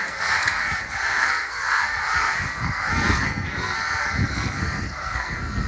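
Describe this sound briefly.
A flock of crows cawing continuously, many calls overlapping.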